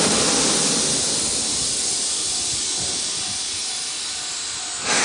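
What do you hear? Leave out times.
Compressed air hissing out of a Tobu 20400 series electric train standing at the platform as its doors shut.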